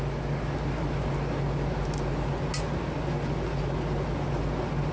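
A steady low mechanical hum, like a fan or similar running machine, with two light clicks about two and three seconds in as small metal brake parts are handled.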